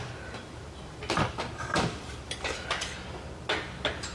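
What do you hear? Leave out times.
A scattering of sharp clicks and light knocks at irregular intervals.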